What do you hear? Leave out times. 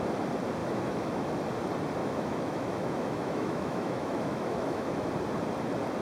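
River whitewater rushing steadily as the rapid churns over a standing wave.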